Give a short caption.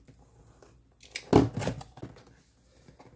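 Cardboard box being cut open with a utility knife and unpacked: scattered scrapes, clicks and short tears of cardboard.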